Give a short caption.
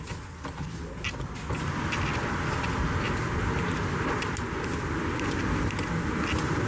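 Footsteps and handling knocks from walking up an airport jet bridge over a steady rumble.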